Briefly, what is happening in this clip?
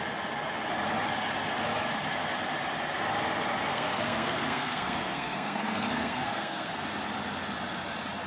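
Tatra 815 6x6 trial truck's diesel engine working hard under load in deep mud, its revs rising and falling.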